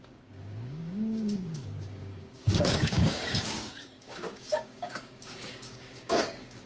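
A domestic cat's drawn-out low yowl, rising and then falling in pitch over about a second and a half, near the start. About two and a half seconds in comes a loud burst of noise with thumps, then a few scattered sharp knocks.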